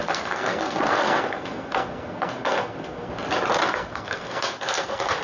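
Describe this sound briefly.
Figure packaging being cut through and torn open by hand.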